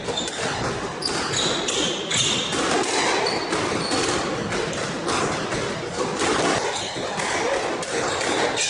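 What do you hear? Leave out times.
Squash rally: repeated sharp hits as rackets strike the ball and the ball smacks the court walls, with short high squeaks from rubber-soled shoes on the wooden floor.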